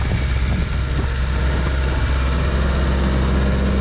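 New Holland TL75E tractor's four-cylinder diesel engine running steadily under load as it pulls a 22-disc offset harrow through unbroken ground.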